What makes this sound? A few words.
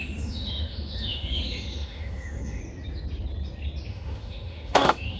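hand saw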